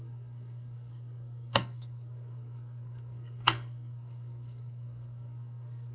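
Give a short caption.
Kitchen knife slicing white button mushrooms on a wooden cutting board.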